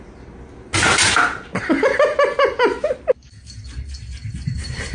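A pet animal gives a quick run of short, pitched calls, about six a second, after a short burst of hiss-like noise.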